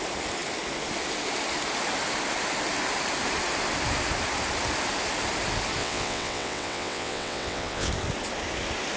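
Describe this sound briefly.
Shallow mountain river rushing over stones, a steady rush of water.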